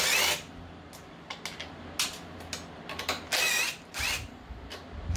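Cordless power driver with a 10 mm socket running in several short bursts of motor whine, with small clicks between them, as it backs bolts out of a mower engine's air filter housing.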